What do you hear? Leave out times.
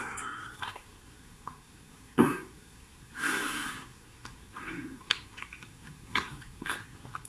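A person chewing a mouthful of wasabi and sushi roll with the mouth closed, with small wet mouth clicks. A few sharp bursts of breath come through.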